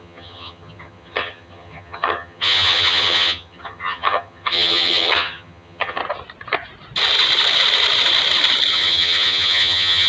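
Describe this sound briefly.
Toy remote-control car's small electric motors whirring in short bursts that start and stop abruptly as the remote is worked.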